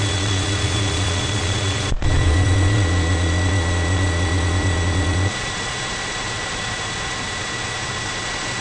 Majori, Jurmala, Latvia, train EMF
listening to electric train with Soma "Ether" EMF sensor
Vidzeme, Latvija, 14 August 2022, 13:20